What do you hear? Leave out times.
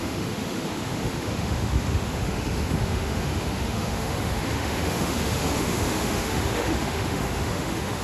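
Rushing whitewater of the Potomac River rapids, a steady loud rush.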